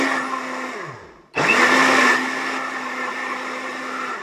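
Countertop blender running in two bursts, blending grated beetroot with orange. The motor spins down about a second in, starts again half a second later, and spins down again near the end.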